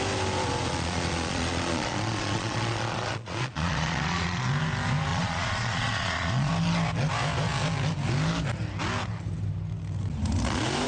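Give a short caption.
Mud-bog race buggies' engines revving hard at full throttle, pitch climbing and falling again and again as they power through the mud. The sound breaks off abruptly a few times.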